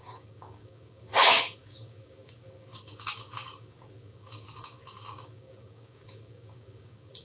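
Cat crunching dry food from a bowl in short bouts of chewing, with one loud sharp knock about a second in.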